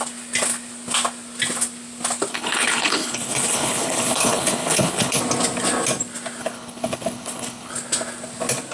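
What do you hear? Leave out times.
Metal tools and parts being handled at a lathe: light clinks and rattles.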